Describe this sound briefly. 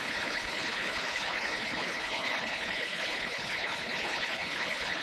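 Band sawmill running steadily as its blade cuts lengthwise through a teak log: a continuous machine drone with a steady high whine.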